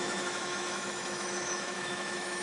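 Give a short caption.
Benchtop bandsaw running with a steady motor hum while its blade cuts slots into a wooden mallet handle.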